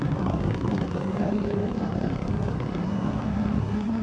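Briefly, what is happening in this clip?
ATV engine running steadily under the rider while driving along a dirt trail, its note rising and falling with the throttle.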